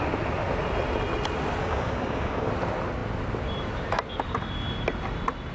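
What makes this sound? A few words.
ambient noise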